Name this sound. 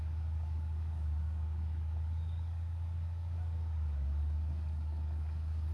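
diesel engine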